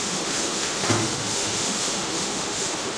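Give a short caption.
Chalkboard eraser rubbing across a chalkboard, wiping off chalk writing in repeated strokes.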